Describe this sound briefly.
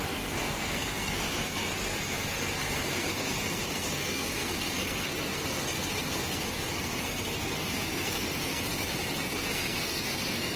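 Panesar combine harvester running steadily in a paddy field: a constant low engine drone under a dense, even rattle of its cutting and threshing machinery.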